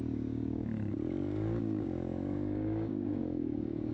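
Dirt bike engine running under way, the revs rising and falling several times as the throttle opens and closes.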